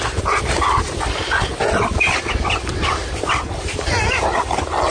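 Husky-type dog vocalising with short whines and panting, including a wavering, warbling whine about four seconds in.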